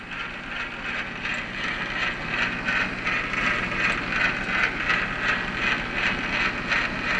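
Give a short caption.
Benchtop mini metal lathe running with its chuck spinning.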